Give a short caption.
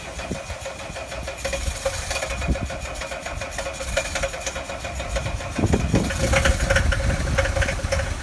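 Mercedes-Benz 300D's five-cylinder diesel being cold-started: the starter cranks in two long spells with a steady whine, while the engine fires unevenly.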